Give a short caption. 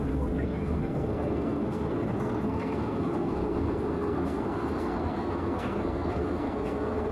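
Inside a moving Czech Railways class 814.2 RegioNova two-car diesel railcar: the steady running noise of its diesel engine and wheels on the rails, with a constant hum tone and occasional light clicks.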